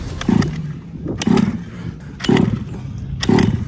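OBR full-mod 30.5cc Zenoah two-stroke engine of a 1/5-scale HPI Baja 5T being cranked to start: four short cranking bursts about a second apart, with quieter gaps between, as it is not yet running steadily.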